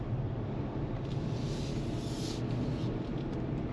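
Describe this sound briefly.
Driving noise of a 2023 Jeep Wrangler Rubicon, with its 2.0-litre turbocharged four-cylinder petrol engine, heard from the driver's seat. A steady engine and road hum rises and falls slowly in pitch as it drives, with a few sharp clicks.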